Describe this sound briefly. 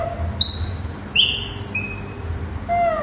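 Young macaque monkeys screaming impatiently for food.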